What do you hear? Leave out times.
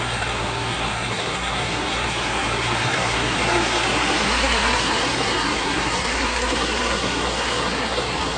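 Mahindra Arjun Novo 605 tractor's diesel engine, fitted with a turbo and a modified fuel pump, running under load as it pulls a spring-tine cultivator through soil. The engine note shifts a few times.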